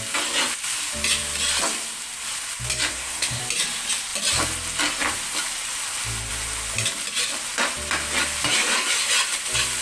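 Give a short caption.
Chopped onions, garlic, ginger and bell pepper sizzling as they are sautéed in oil in a wok. A metal spatula stirs and scrapes against the wok in repeated quick strokes.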